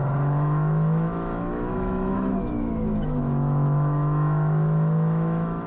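Detroit Diesel two-stroke diesel engine in an old truck, heard from inside the cab, pulling under acceleration. Its note climbs, drops at a gear shift a little under one and a half seconds in, then rises again and holds.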